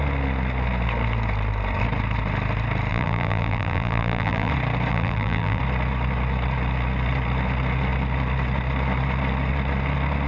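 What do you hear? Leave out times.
Sport ATV engine heard from on board while riding, pulling at a steady pace.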